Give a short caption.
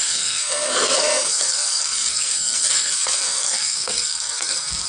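Lamb steak sizzling in hot butter in a spun iron frying pan, with a few sharp clicks of metal utensils against the pan.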